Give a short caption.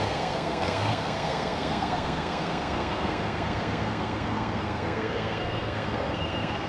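Turbocharged diesel pulling tractor under full load hauling a weight-transfer sled, engine and turbo whine rising and building.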